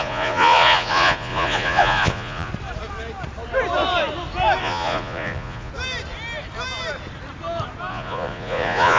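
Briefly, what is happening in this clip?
Footballers shouting and calling to each other across an open grass pitch during play.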